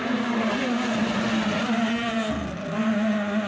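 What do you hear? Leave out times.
Rally car engines, among them a Renault Clio rally car, revving hard through a tight corner, their pitch climbing and dropping with each gear change. Three passes are spliced together.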